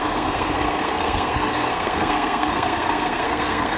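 Diesel locomotive engine idling steadily, a constant mechanical running sound with a couple of held tones in it.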